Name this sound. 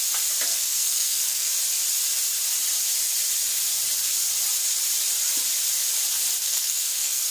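frying food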